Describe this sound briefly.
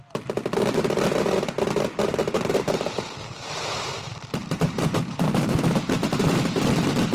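Aerial fireworks shells bursting.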